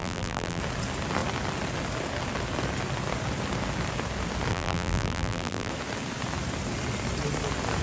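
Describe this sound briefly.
Heavy rain falling steadily: a dense, even hiss, with a few brief louder spikes now and then.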